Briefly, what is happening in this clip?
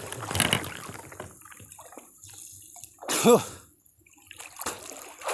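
A swimmer's arm strokes splashing the water of a lake.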